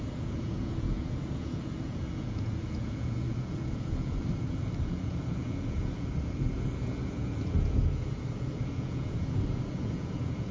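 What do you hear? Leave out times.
Steady road and engine rumble of a moving car, heard from inside the cabin.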